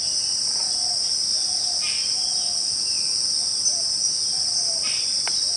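Steady, high-pitched insect chorus, a continuous drone held at two pitches, with faint short bird calls now and then.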